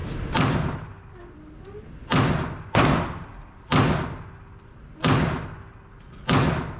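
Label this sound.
gunshot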